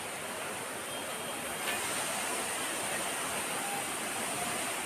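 Fast mountain river rushing over rocks below a bridge, a steady, even roar of white water.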